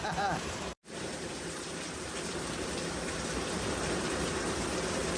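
A man laughs briefly, then after a cut, heavy storm rain pours down steadily on a yard and porch.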